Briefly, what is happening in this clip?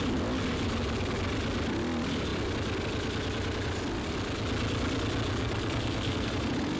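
A vehicle engine running steadily.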